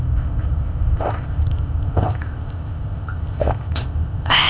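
A man gulping down a shot of soju: faint swallowing and mouth sounds, a sharp click a little before the end, then a loud breathy exhale after the shot starting near the end. A low steady hum runs underneath.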